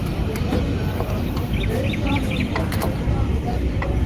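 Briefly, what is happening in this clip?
A few light metal clicks and taps as a screwdriver and fingers work the fasteners on an aircraft wheel's brake assembly.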